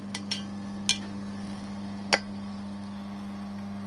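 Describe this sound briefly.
A steady electric hum, as of a kitchen appliance's motor running.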